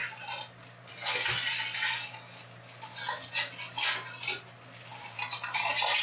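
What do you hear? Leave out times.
Foil trading-card pack wrappers crinkling and rustling in irregular bursts as the packs are handled and shuffled.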